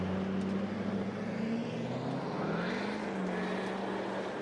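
Chevrolet Silverado pickup's engine accelerating as the truck pulls away hard on a gravel road, with its tyres throwing gravel. The engine pitch rises about two to three seconds in.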